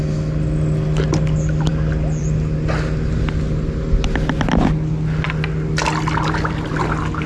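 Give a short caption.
Light water splashing and dripping around a stand-up paddleboard.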